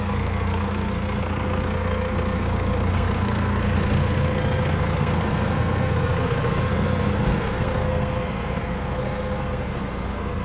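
Engine of the machine lifting the car shell, idling steadily with an even low hum.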